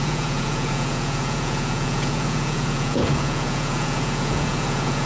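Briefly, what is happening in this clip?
BMW 316i E90's 1.6-litre four-cylinder idling cold through a modified exhaust.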